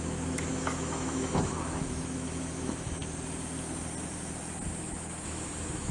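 Steady low engine hum, with an even, high insect drone above it. A few light knocks come in the first two seconds.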